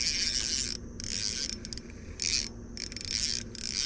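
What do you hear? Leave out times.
Fishing reel working under the load of a heavy hooked fish.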